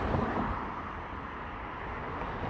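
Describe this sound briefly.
Car driving in city traffic.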